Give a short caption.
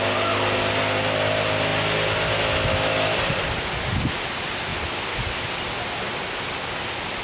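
Steady high-pitched insect chorus, like crickets, running throughout.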